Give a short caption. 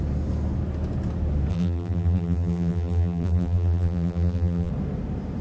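Car cabin noise while driving.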